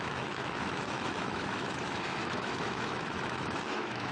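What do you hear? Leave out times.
Vintage front-engine dragster engines cackling at standstill, loud and steady, with the pitch rising and falling now and then.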